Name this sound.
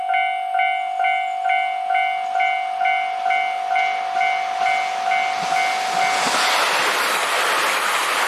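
crossing bell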